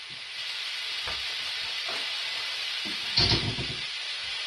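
Onions and sausages sizzling steadily in frying pans, with a short, loud clatter about three and a half seconds in.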